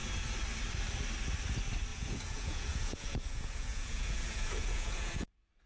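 iRobot Roomba robot vacuum running on a tile floor, a steady whirring, brushing noise with a couple of knocks about three seconds in. It cuts off suddenly near the end.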